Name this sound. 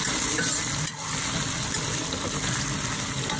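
stir-frying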